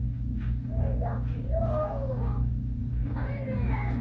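Two drawn-out meows, one starting about a second in and a second near the end, each bending up and then down in pitch, over a steady low hum.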